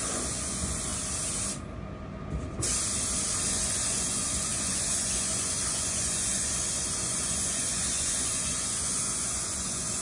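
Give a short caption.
Anest Iwata gravity-feed spray gun hissing steadily as compressed air at 2.4 bar atomises red single-stage paint for a slow, heavy wet coat.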